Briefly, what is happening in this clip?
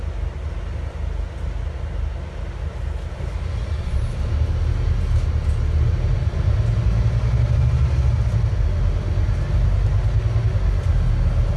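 Scania N250UD double-decker bus's five-cylinder diesel engine and ZF Ecolife automatic gearbox, heard from inside on the upper deck, driven hard as the bus accelerates.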